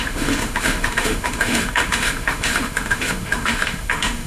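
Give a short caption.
Light, irregular clicking of a hand tool tightening the screw at the bottom of a motorcycle headlight's retainer ring.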